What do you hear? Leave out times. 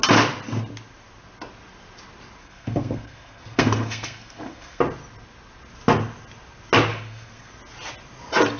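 Hand tools knocking and scraping on a small antique tiller engine as it is taken apart: scattered clanks and clatters of metal parts.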